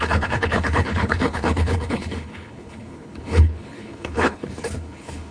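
Hands working cloth spread on a table: quick rubbing, scratching strokes for about two and a half seconds, then a few knocks on the tabletop, the loudest just before the middle of the clip.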